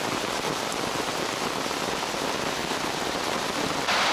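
Rain drumming on an umbrella right above the microphone: a dense, crackling patter of drops on the fabric. About four seconds in it suddenly gets louder and brighter.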